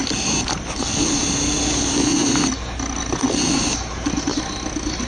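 A dog breathing quietly, with a few faint clicks.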